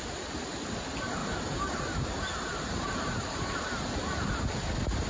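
A bird calling six or seven times in quick succession, over a steady low outdoor background, with a single knock near the end.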